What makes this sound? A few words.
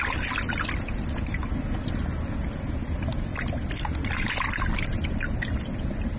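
water splashing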